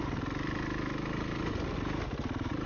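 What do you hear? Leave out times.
Kawasaki KX450F dirt bike's single-cylinder four-stroke engine running at low, steady revs as the bike rolls down a steep dirt descent under hard front braking.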